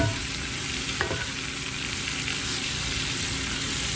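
Sausage, potatoes, bell peppers and onions sizzling steadily in a cast-iron skillet while a wooden spoon stirs through them, with two brief scrapes of the spoon in the first second and a half.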